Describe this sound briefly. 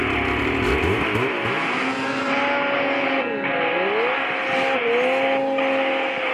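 Snowmobile engine running at high revs.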